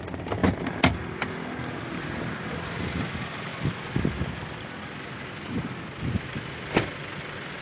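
A car door being opened and someone climbing out of the car: several sharp clicks and knocks about a second in, softer handling knocks, and a loud click near the end. Steady wind and traffic noise runs underneath.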